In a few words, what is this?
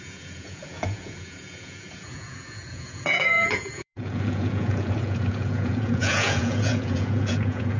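pouring water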